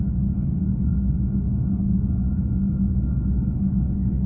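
ŽS series 413/417 (Stadler FLIRT) electric multiple unit giving off a steady low hum and rumble.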